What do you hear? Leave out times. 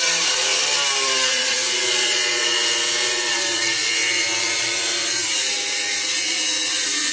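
Angle grinder cutting into a car's steel floor pan. The motor spins up with a rising whine, and its pitch sags and recovers as the disc bites.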